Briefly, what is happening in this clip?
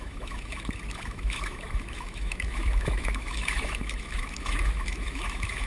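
Lake water sloshing and lapping around a camera held at the water's surface, with a low rumble and a few sharp knocks and splashes scattered through.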